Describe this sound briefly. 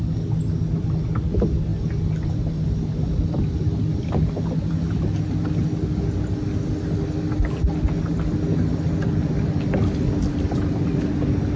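Electric trolling motor on a fishing boat's bow humming steadily, with water moving against the hull.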